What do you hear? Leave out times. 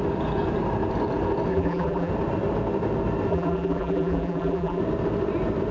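MRT Line 3 train running along the track, heard from inside the carriage: a steady running noise with a few constant tones held throughout.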